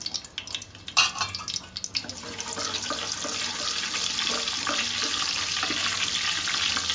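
Whole spices (cumin, coriander seeds, bay leaf) frying in hot oil in an aluminium pot, stirred with a wooden spoon. A few light clicks and knocks come first. From about two seconds in there is a steady sizzle, the tempering crackle of seeds in hot oil.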